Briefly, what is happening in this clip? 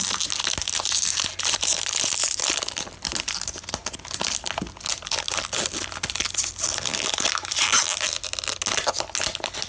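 Foil wrapper of a Pokémon Evolutions booster pack being torn open and crinkled.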